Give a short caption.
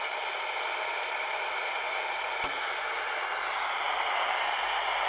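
Steady hiss from a 10-metre FM handheld radio's speaker as it receives the 29 MHz repeater.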